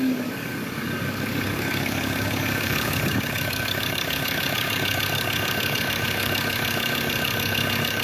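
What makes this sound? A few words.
diesel engine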